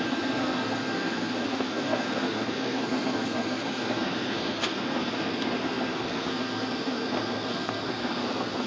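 Airliner's underwing turbofan engines and cabin noise heard from inside the cabin on approach, a steady even rush with a thin steady whine. A short click about five seconds in.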